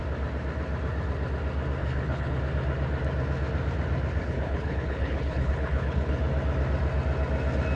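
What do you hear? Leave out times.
EMD diesel locomotive running steadily as it moves a cut of boxcars, a low engine throb with a thin steady whine above it. The wheels roll over the rails, and the sound grows slowly louder as the locomotive comes closer.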